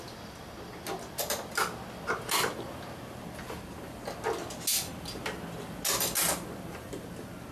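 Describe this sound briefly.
Hand tools (pliers and a wrench) clinking against the steering-head hardware of a motorcycle's front end: irregular, sharp metallic clicks and clinks as a nut is gripped and turned.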